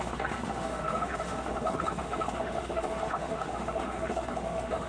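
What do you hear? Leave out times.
Air bubbles from two air pumps streaming up through a SURF4 floating algae turf scrubber and bursting at the water surface: a dense, steady fizzing and bubbling, with a steady hum underneath.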